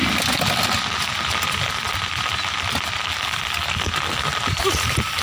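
Live fish flapping and slapping inside a wet nylon fishing net as it is handled, a dense crackling patter of small wet slaps and rustles, with a few louder knocks near the end.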